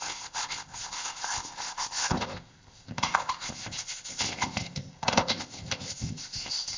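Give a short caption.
Toothbrush scrubbing wet, soapy plastic and metal TV parts in quick back-and-forth strokes, with a few short pauses and light knocks as the part is turned.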